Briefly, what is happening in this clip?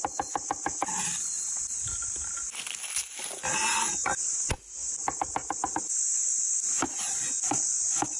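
Cleaver-style knife chopping on a wooden cutting board: single heavy chops through raw chicken.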